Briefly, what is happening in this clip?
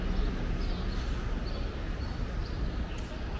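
City street ambience: a steady low traffic rumble.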